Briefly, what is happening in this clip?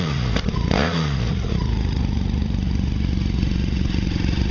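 BMW F800GS parallel-twin engine breathing through de-catted headers and a Beowulf end-can, running loud and revved over and over in quick throttle blips.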